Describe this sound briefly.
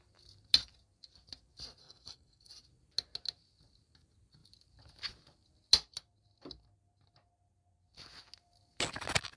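Metal clicks, clinks and scrapes as the rusted wire bail and coil spring of an old sheet-metal mouse trap are worked loose with pliers and a screwdriver.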